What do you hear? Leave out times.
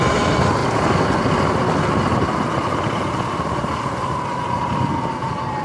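Sur-Ron Light Bee X electric dirt bike's motor whine falling slowly in pitch as the bike slows to a stop, with tyre and wind noise. It gives way to passing road traffic.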